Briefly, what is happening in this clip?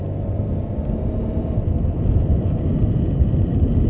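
Car pulling away and driving along a road: engine and rushing road and wind noise build as it gathers speed.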